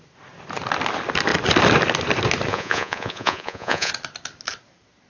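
Plastic crisp packets crinkling and rustling as they are handled, with sharp crackles among the rustle; it stops near the end.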